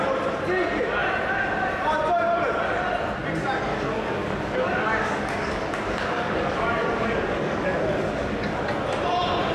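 Indistinct voices of several people talking at once in a large, echoing sports hall.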